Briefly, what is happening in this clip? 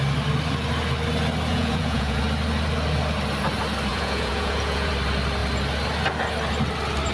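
Kobelco SK200 hydraulic excavator's diesel engine running steadily as it works, digging and swinging loads of earth and rock over a dump truck.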